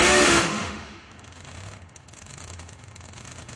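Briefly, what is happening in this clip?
The engine of a 6,200 lb two-wheel-drive pulling truck at full throttle down the track, its revs wavering up and down under the load of the sled.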